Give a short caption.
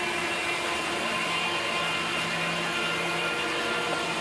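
Large sawmill circle blade cutting through a red oak log as the carriage feeds it, a loud steady ringing whine of several tones over the rasp of the cut.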